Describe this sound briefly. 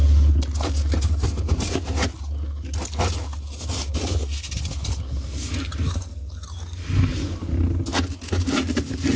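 Powdery frost in a deep freezer being scraped and crunched by a gloved hand: a continuous dense crackle of packed ice crystals breaking and shifting.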